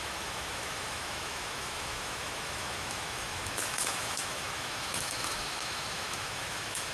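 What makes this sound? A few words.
ambience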